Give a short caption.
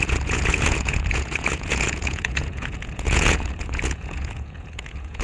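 Road noise picked up by a bicycle-mounted camera while riding: a dense crackling rattle over a low rumble as the bike rolls over rough pavement.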